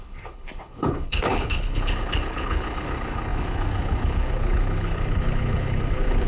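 A car door slams shut about a second in, then a car's engine and tyre noise run steadily, growing slowly louder as the car drives off.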